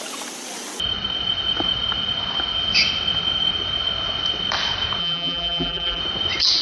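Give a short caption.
A steady high-pitched whine over background hiss, broken by a few short sharp squeaks and a click from long-tailed macaques play-fighting.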